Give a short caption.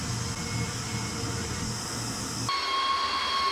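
Bandsaw running with a steady hiss as it cuts a wooden slab.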